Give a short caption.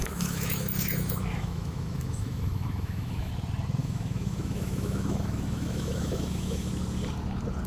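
Motorcycle engine running steadily while riding.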